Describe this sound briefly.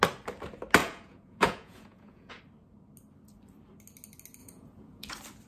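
Sharp plastic clicks and snaps as tweezers are pried out of a clear plastic blister tray of tools.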